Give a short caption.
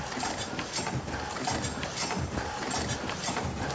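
Automatic disposable face mask making machine running: a dense clatter of rapid clicks.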